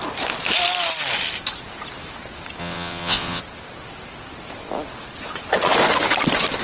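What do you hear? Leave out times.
Insects droning steadily at a high pitch from the wooded shore, with scattered small clicks.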